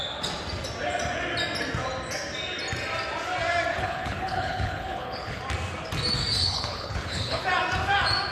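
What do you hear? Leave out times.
A basketball bouncing on a hardwood gym court, with repeated sharp knocks and players' indistinct shouts and chatter echoing through a large hall.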